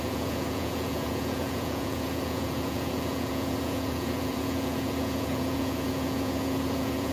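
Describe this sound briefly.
2020 New Flyer XD60 Xcelsior articulated diesel bus running at a steady engine speed: a constant low drone with a steady hum, unchanging in pitch and loudness.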